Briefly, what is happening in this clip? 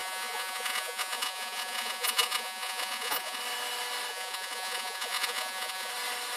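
Electric heat gun running steadily: an even hiss of blown air with a few steady whining tones, which shift in pitch a few times as it is held over the work.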